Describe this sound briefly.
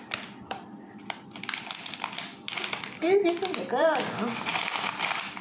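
Clear plastic bag of small toy-brick pieces crinkling and rattling as it is handled.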